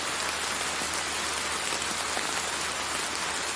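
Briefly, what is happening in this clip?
Steady rain falling on wet paving stones and garden plants, an even hiss of many drops splashing.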